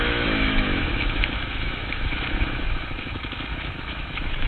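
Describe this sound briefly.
Off-road motorcycle engine running under riding load, its pitch repeatedly climbing and falling, with a heavy low rumble of wind on the microphone.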